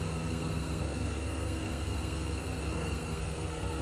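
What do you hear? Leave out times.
Steady low background hum with a faint hiss, unchanging throughout and with no distinct events.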